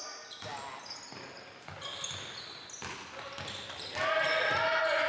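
Basketball game sounds in a sports hall: a ball bouncing on the court floor a few times and sneakers squeaking. A loud held shout lasts about a second just past the middle and is the loudest sound.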